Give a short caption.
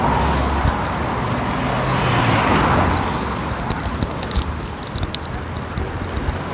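Street traffic.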